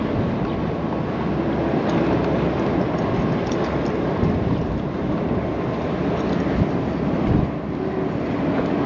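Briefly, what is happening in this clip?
Wind buffeting the microphone: a steady, gusty low rumble of outdoor noise.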